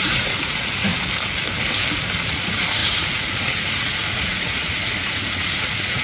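Two hand-chopped beef patties sizzling steadily in olive oil in a nonstick frying pan, searing over high heat, with a few faint crackles of spattering fat.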